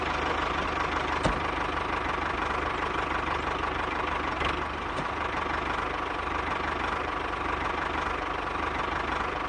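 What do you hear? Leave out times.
Miniature DIY model tractor running: a steady, engine-like chugging drone with a thin steady whine.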